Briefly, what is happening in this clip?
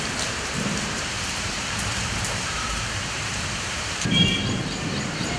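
Steady monsoon rain falling.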